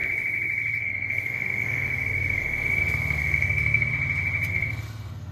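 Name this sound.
metal detector alarm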